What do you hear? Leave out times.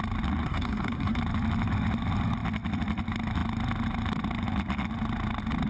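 Motorcycle engine running steadily as the bike rides along, heard through a handlebar-mounted action camera together with wind and road noise.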